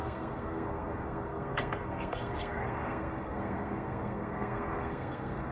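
A glass coffee carafe set down onto a portable camp stove's metal pot supports, giving a light clink about one and a half seconds in and a few small clicks just after. Under it there is a steady low rumble and hum.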